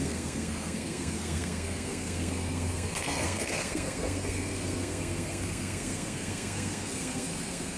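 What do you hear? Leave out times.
Coach bus diesel engine running at idle, a steady low drone.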